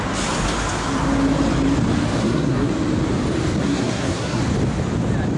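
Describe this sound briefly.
City road traffic: cars and lorries driving past in a steady rush of engine and tyre noise.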